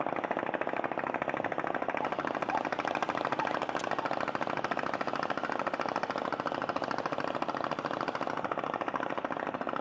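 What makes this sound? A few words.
engine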